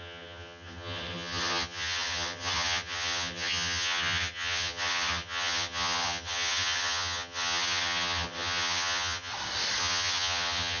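Cloth rag rubbed back and forth over weathered American chestnut boards, wiping on tung oil. A run of short rubbing strokes, about two a second, begins about half a second in.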